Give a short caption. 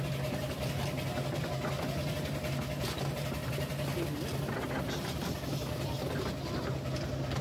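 Train running along the line, heard from on board: a steady low engine drone with irregular clicks and knocks from the wheels and running gear.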